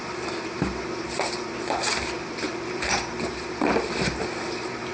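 Cardboard box and packaging being handled on a table: about five short taps and knocks, the loudest about three and a half seconds in.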